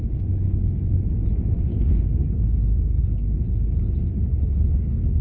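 Steady low rumble inside a jet airliner's cabin from its engines and tyres as it rolls along the ground after landing.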